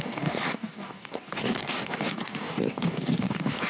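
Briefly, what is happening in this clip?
Irregular knocks, taps and rustling of a phone being handled with its lens covered, with fingers or fabric rubbing right against the microphone.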